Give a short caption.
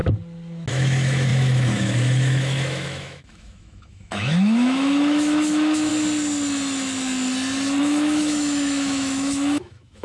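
Corded angle grinder running in three bursts on fiberglassed plywood, each spinning up with a rising whine whose pitch wavers under load.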